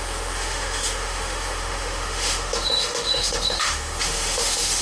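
Onions and ginger garlic paste sizzling in a nonstick pan on an induction hob, over a steady low hum. From about three seconds in, a slotted metal spoon scrapes and clicks against the pan as the paste is stirred through.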